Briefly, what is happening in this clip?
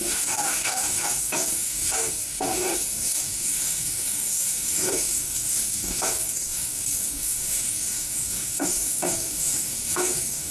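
Wooden spatula scraping and stirring grated carrot and onion in a nonstick frying pan, with the steady sizzle of the vegetables frying.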